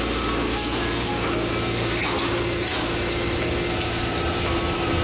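Hitachi ZAX 110M excavator's diesel engine running steadily under working load, with a steady whine above the engine note and a few faint knocks in the middle.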